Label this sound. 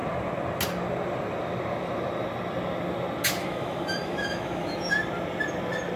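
passenger train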